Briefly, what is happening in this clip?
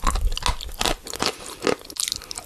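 Close-miked biting and chewing of dry white mineral chunks.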